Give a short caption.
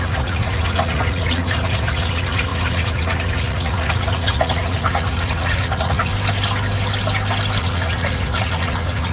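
Water trickling and dripping steadily into a fish-rearing tub, over a steady low hum.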